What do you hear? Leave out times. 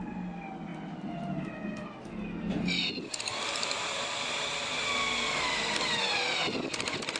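Cordless drill driving bolts through a boat's hull-to-deck join, its motor whine dropping in pitch as it loads up. Two runs.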